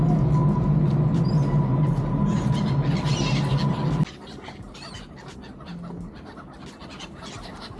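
A loud, steady low rumble of city traffic cuts off abruptly about three and a half seconds in. After it, gulls call over the river in many short, sharp cries.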